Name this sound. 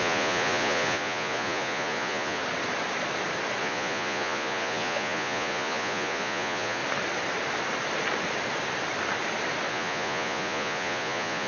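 river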